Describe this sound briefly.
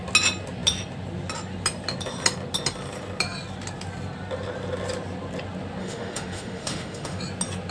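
Metal spoon clinking and scraping against a bowl in many short, irregular taps, with eating and chewing sounds.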